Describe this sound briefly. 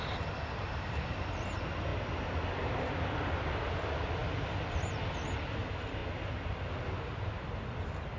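Boeing 737-400's CFM56-3 turbofan engines at takeoff power during the takeoff roll.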